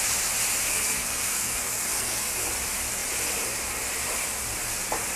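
Yogurt-marinated chicken pieces sizzling steadily in hot oil in a non-stick frying pan while being stirred with a wooden spatula. A single light click about four and a half seconds in.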